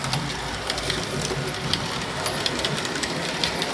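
Model train running past: the articulated model logging locomotive's electric motor humming low and steady, with light irregular clicking of wheels over the rail joints as it pulls its passenger coaches.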